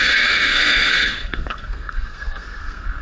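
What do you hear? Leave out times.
A scuba diver's breathing through an open-circuit regulator, heard underwater.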